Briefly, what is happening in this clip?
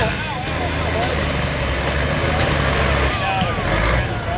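Diesel engine of a 9,500 lb Pro Farm class pulling tractor running flat out while pulling a weight-transfer sled, black smoke pouring from the stack.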